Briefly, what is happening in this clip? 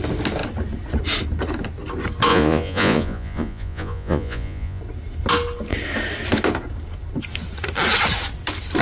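Adhesive backing being peeled off an LED grille light strip.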